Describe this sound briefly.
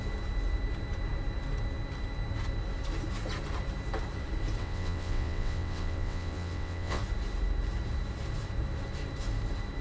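Inside a Uijeongbu Light Rail car, a rubber-tyred VAL automated train running along its guideway: a steady low rumble with a constant high-pitched whine from the drive. A few clicks and knocks from the running gear come through along the way.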